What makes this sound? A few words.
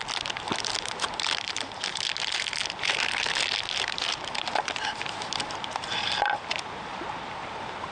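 plastic wrapper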